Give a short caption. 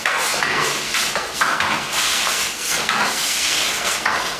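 Jiu-jitsu gis rustling and rubbing as two grapplers scramble on a mat, with several short sharp knocks of hands and bodies hitting the mat.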